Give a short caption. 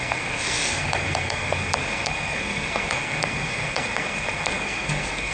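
Plastic stylus tip tapping and clicking on a tablet touchscreen while handwriting, a dozen or so sharp irregular clicks as the pen lands and lifts between strokes, over a steady faint high-pitched tone.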